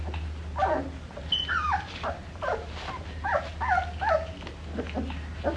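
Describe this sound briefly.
Young puppy whining.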